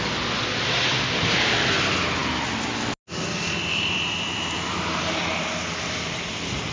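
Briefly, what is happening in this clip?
Road traffic going by: cars and motorcycles passing with a steady rush of tyres and engines that swells as a vehicle goes past.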